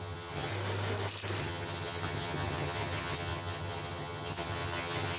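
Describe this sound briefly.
Plastic gear cube being twisted by hand: scattered clicks and rattles as its layers and gears turn, over a steady low hum.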